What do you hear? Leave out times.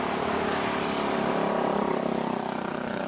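Busy road traffic: trucks, cars and motorcycles passing close by, engines running and tyres on the road.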